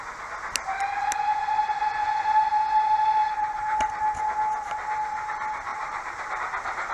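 Steam locomotive whistle blowing one long steady note of about five seconds over a continuous rushing noise of the engine.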